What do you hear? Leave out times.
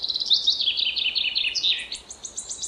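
Wood warbler singing: a run of high, quickening notes sliding down in pitch runs into a long, dry shivering trill.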